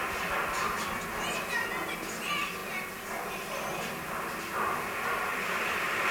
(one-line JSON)
{"title": "Maria Valeria Bridge, Sturovo-Esztergom, SK/HU", "latitude": "47.80", "longitude": "18.73", "altitude": "103", "timezone": "GMT+1"}